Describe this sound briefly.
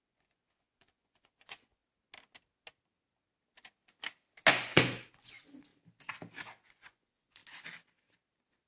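Hard plastic clicks and knocks from a VHS cassette and its clear plastic clamshell case being handled.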